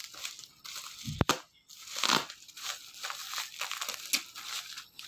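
Black plastic parcel wrapping being slit with a small cutter knife and pulled open by hand: irregular crinkling, crunching and tearing of the plastic, with a sharp click about a second in.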